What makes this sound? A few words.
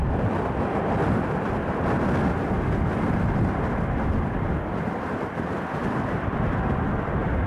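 jet airliner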